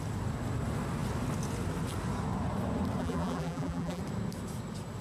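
Low rumble of distant road traffic, swelling about halfway through and easing toward the end, with a few faint clicks.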